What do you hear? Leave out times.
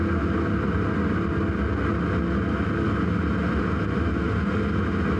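Ag Cat crop-dusting biplane's engine and propeller running steadily in climbing flight just after takeoff, heard close up from the wing, with air rushing past.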